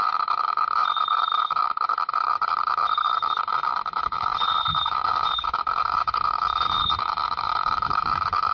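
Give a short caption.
Geiger counter held against pitchblende uranium ore, clicking so fast that the clicks run together into a steady buzz: a very high count rate, over 500,000 counts per minute. Short high beeps come in at irregular intervals.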